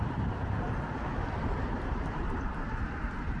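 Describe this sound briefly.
Street ambience beside a road: car traffic and wind buffeting the microphone.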